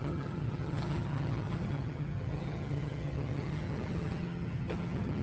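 Road traffic: a motor vehicle's engine running close by as a steady low rumble, swelling about four and a half seconds in, with a single short click just after.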